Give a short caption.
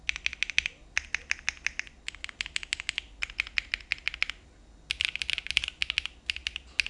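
Typing on a Jris75 mechanical keyboard with stock HMX Macchiato linear switches, built plateless with switch foam and case poron foam: fast runs of keystrokes in bursts separated by short pauses.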